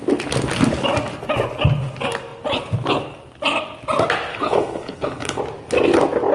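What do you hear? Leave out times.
Meerkats calling and scuffling in a cardboard box.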